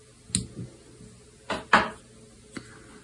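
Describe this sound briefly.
Small parts of a Glock pistol slide clicking and tapping as they are fitted back together by hand.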